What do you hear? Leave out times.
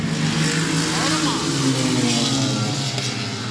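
Renegade-class stock cars racing on a short oval. The engines rise and fall in pitch again and again as the cars go through the turns and pass close by.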